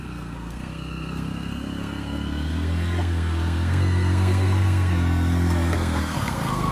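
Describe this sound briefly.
TVS Apache RTR 200's single-cylinder engine running as the motorcycle is ridden slowly over a muddy, rutted track.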